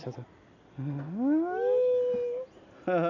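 A single long, howl-like vocal 'ooo' from a person's voice, gliding up from low to high pitch and then holding the high note briefly. Near the end a man starts talking over the steady low hum of a car cabin.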